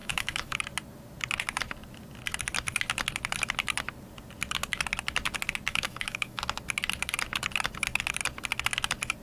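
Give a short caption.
Fast continuous typing on a Tofu 60 mechanical keyboard built with NovelKeys Silk Red linear switches on a brass plate, HK Gaming PBT keycaps and foam under the PCB: a dense stream of key strokes with a few short pauses.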